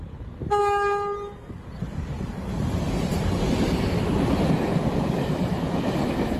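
A diesel locomotive of a test train sounds its horn once, one short note about half a second in. The train then runs through at speed, the rumble of the wheels on the rails and of the coaches going by building from about two and a half seconds in and staying loud.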